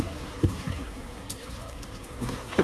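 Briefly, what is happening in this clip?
Thick fermented teff injera batter being stirred with a metal utensil in a plastic tub: soft wet squelching, with a few light clicks of the utensil against the tub.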